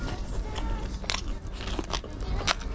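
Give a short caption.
Close-miked eating: bites and wet, crunchy chewing of chili-dressed napa cabbage, with many sharp crackles and smacks.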